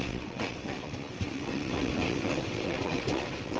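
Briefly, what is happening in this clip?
Moving train heard from a coach window: steady rumble of wheels on track, with irregular clatter as the wheels pass over rail joints.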